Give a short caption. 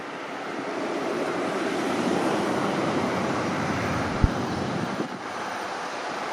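Steady outdoor background noise with no voices.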